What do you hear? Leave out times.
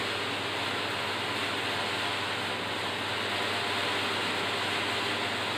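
Rotary rack oven running, a steady blower and burner roar over a low mains-motor hum.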